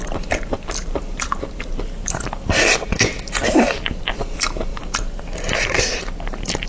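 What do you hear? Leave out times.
Close-up biting and chewing of split slipper lobster halves: many small crunches and wet chewing.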